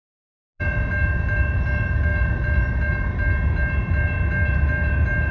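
Multi-chime locomotive air horn sounding one long, steady chord from a train not yet in sight, over a low rumble. It begins abruptly about half a second in.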